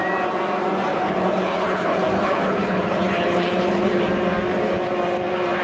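Racing boat's engine running at high revs, a steady high-pitched drone that holds without a break as the boat runs flat out.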